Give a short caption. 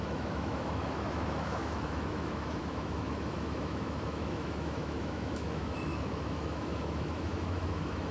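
Inside a moving city transit bus: steady engine drone and road noise through the cabin, with a faint whine that rises and falls in pitch several times.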